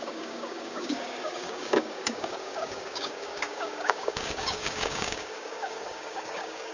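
Plastic wardrobe panels and small plastic connector pieces being handled: scattered clicks and light knocks, with short high squeaks of plastic rubbing on plastic. About four and a half seconds in, a second-long scraping rustle as a panel is slid across and stood upright.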